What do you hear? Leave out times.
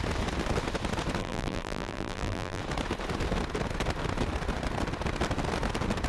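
Wind buffeting on the microphone and road rumble from a moving car, alongside a freight train of autorack cars rolling on the track; a loud, dense crackle with no let-up.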